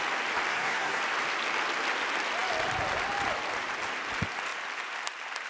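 Audience applauding after a speech, a dense steady clatter of many hands that eases off slightly near the end.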